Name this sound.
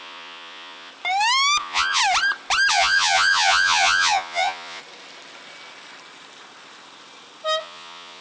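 police siren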